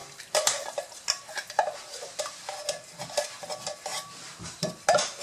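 A spatula scraping out the inside of a metal coconut-milk tin, with irregular short scrapes and knocks against the can over the pot.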